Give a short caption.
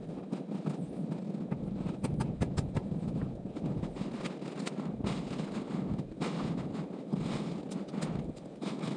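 A motor running steadily, with irregular crackles and knocks over it.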